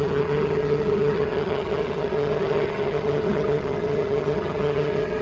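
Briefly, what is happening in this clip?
Takeuchi excavator's diesel engine running at a steady speed, heard from the cab, with a constant high whine over its low rumble.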